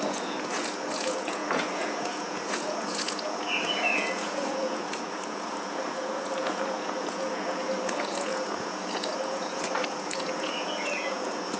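Fingers mixing rice with dal and curry on a steel plate, with scattered sharp clicks against the metal, the loudest about ten seconds in. Under it, the steady hum and whine of a running electric fan, and a short chirp about every six seconds.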